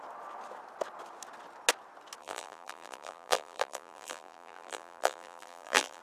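A strip of vinyl siding being unsnapped and pulled off a wall: a string of sharp, irregular plastic clicks and snaps as its locking edge lets go and the panel flexes.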